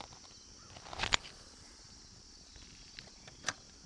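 Steady outdoor ambience with a constant high insect drone, with a few sharp clicks: two close together about a second in and one near the end.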